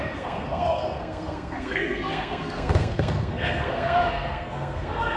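Players' voices calling out in an echoing gymnasium, with the thuds of foam dodgeballs hitting the floor and players, loudest in a cluster about three seconds in.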